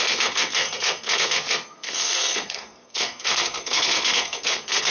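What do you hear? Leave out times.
A 1972 Royal Silver Award typewriter, built by Silver-Seiko, being typed on at speed: a fast, continuous clatter of keystrokes and typebars striking the platen, broken by a few brief pauses.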